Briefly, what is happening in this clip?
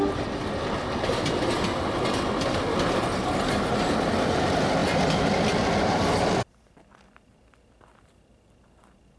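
Chicago and North Western F7A diesel locomotive's multi-chime air horn sounding the grade-crossing pattern: long, long, short, long.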